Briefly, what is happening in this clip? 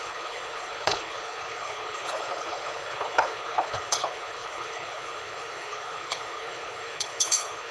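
Scattered clinks and knocks of jars and lids being handled, in short clusters, over a steady background hiss.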